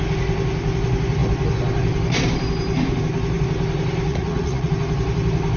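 Steady low mechanical hum, like a motor running, with one sharp click about two seconds in and a fainter click just after.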